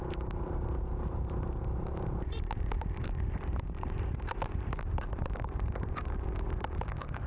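Motorcycle engine and wind rumble while riding in rain, picked up by a microphone inside the rider's helmet beside his cheek. The steady engine tone drops away about two and a half seconds in, and from then on many sharp ticks of raindrops strike through the rumble.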